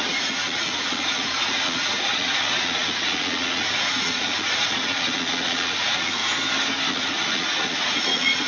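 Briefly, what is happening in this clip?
Vertical band saw running steadily while a log is pushed through it and ripped lengthwise, the blade cutting the wood. A steady machine drone.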